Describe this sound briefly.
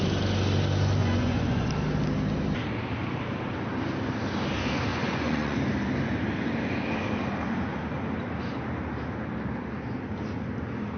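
Road traffic on a city street.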